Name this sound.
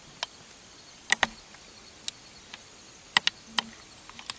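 clicks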